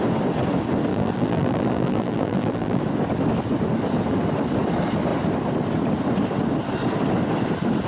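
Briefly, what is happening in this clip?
A train's steady running rumble, heard from inside the carriage while the train travels at speed.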